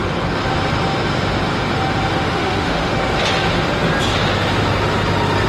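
New Holland T7.315 tractor's six-cylinder diesel running steadily as the tractor drives slowly on a concrete factory floor. About three seconds in, the sound turns abruptly brighter and hissier.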